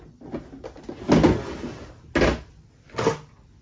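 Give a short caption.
Clear plastic food-storage containers and fruit being handled and set down on a wooden table.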